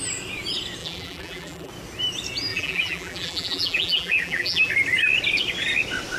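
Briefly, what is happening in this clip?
Several songbirds singing and chirping, many short calls and trills overlapping throughout.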